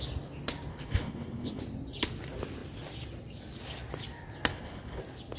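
Rustling in dry grass and twigs with about five sharp snaps spread unevenly a second or more apart, and faint bird chirps behind.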